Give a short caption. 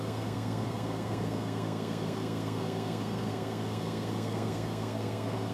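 Cessna 172's piston engine and propeller droning steadily in the cockpit on final approach.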